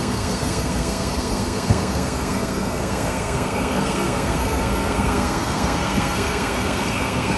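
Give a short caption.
Twin jet engines of a Boeing 757 running on the ground: a steady rush with a faint whine.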